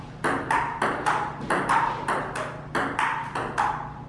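Table tennis rally: a ping pong ball clicking back and forth off the paddles and the tabletop, about three sharp hits a second.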